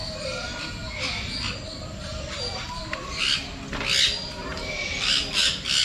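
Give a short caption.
Birds squawking.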